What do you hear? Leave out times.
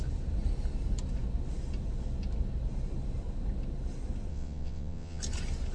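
Car engine running with a steady low rumble, heard from inside the cabin, with a few scattered clicks and knocks of handling.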